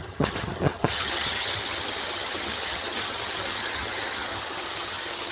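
A few light knocks, then a steady rushing hiss of flowing water that comes in abruptly about a second in and holds evenly.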